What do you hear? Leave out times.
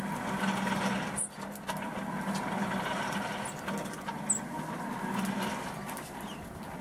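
Coal forge blower running steadily, a rush of air with a hum under it as it feeds the fire.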